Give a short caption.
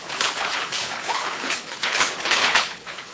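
Large paper sheets rustling and being handled, with scattered light knocks and clicks.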